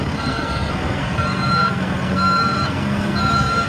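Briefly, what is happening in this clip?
Komatsu WB150 backhoe loader's diesel engine running as the machine manoeuvres.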